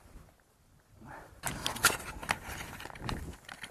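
Handling noise of a body-worn camera being taken off: clothing rustling and sharp knocks and scrapes against the microphone, starting about one and a half seconds in after a quiet start.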